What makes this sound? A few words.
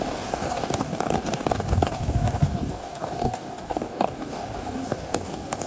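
footsteps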